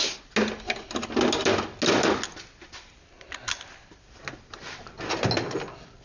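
Rummaging through tools on a shop bench: a scatter of knocks and clinks, closest together and loudest in the first two and a half seconds, with fainter clicks later.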